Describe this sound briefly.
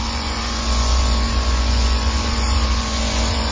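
Knapsack sprayer spraying a fine mist: a steady hiss with a low rumble underneath and a faint steady hum.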